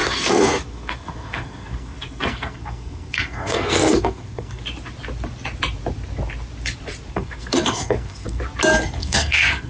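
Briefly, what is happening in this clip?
Metal spoon scraping and clinking against a ceramic bowl while rice is scooped and mixed.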